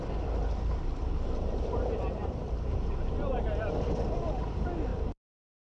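Sportfishing boat's engines running steadily under way, a low rumble with faint voices over it; the sound cuts off suddenly near the end.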